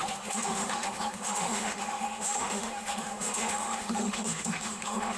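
A thin stream of water pouring from a small bottle onto plastic toy trucks and wet sand, splashing steadily, with brighter surges about once a second.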